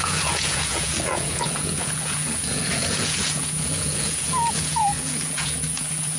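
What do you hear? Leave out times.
Mountain gorillas making low grunting rumbles.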